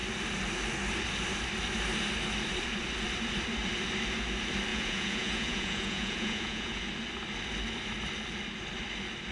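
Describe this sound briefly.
Honda Tornado 250 dirt bike's single-cylinder four-stroke engine running at a steady cruising pace, with heavy wind rumble on the bike-mounted microphone.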